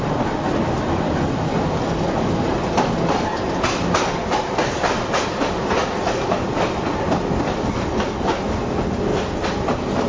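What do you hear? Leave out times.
Peter Witt streetcar running along the track, heard from the operator's cab: a steady rolling rumble.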